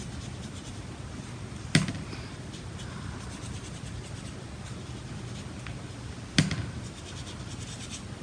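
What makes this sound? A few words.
paintbrush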